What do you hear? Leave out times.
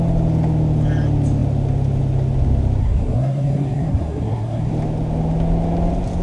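Corvette Stingray's LT1 V8 heard from inside the cabin, its revs climbing and dropping again and again as it pulls through the gears.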